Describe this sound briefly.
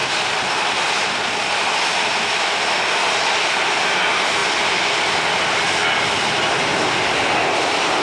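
Boeing 737-800's CFM56-7B turbofan engines running at taxi idle as the airliner rolls slowly in to the gate.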